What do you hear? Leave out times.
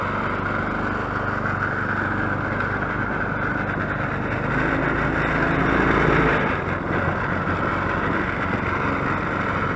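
Small gas engine of a homemade tracked motor-dog running steadily while towing a sled through snow.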